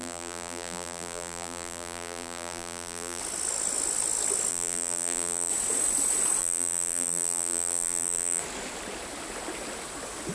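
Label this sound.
crickets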